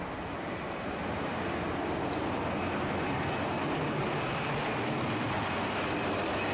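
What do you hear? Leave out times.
Jet airliner engines running loud and close, with a faint whine in the hiss.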